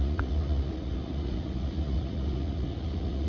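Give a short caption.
A chicken clucking: one short cluck.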